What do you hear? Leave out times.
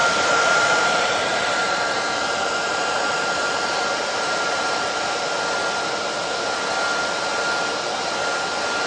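Heat gun blowing hot air onto the fins of an aluminum radiator to dry the cleaned leak spots.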